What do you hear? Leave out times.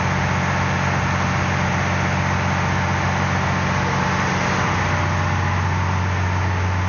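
Cat 992 wheel loader's diesel engine running steadily as it lifts and tips a 22-yard dragline bucket.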